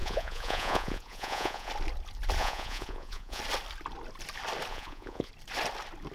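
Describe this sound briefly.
Muddy ditch water scooped up and tipped out with a bucket, again and again: repeated splashing and sloshing as the channel is bailed out.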